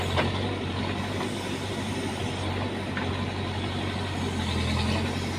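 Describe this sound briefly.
Manitou backhoe loader's diesel engine running steadily as the backhoe digs, rising a few times under hydraulic load, with a few sharp clanks of the bucket against rock and soil.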